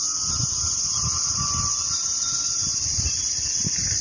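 Summer cicadas droning in a steady, shrill chorus, with wind buffeting the microphone in low gusts.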